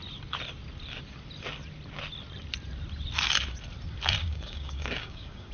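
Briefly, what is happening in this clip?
Knife shredding a head of cabbage on a wooden chopping board.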